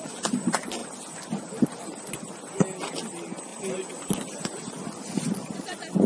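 Football being kicked several times at irregular intervals, sharp knocks heard among faint shouts of players.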